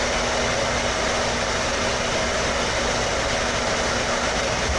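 Steady hiss with a faint low hum.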